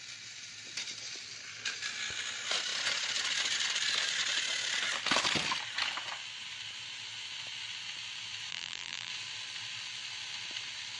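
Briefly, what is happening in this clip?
Battery-powered Plarail toy trains running on plastic track: a steady high whir of small electric motors and gearing, with a light rattle of wheels on the track.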